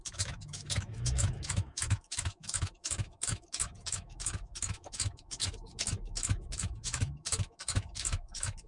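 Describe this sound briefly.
Plastic keycaps being pulled off a mechanical keyboard's Cherry MX Brown switches with a keycap puller, one after another.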